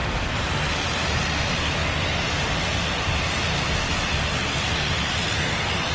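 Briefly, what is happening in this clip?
Engines of a small turboprop airliner at take-off power, running as a steady drone as it rolls away down the runway and climbs out. The noise holds level.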